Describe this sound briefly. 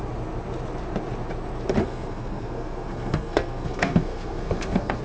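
Hands opening a mailed package: scattered rustles, taps and knocks of cardboard and paper.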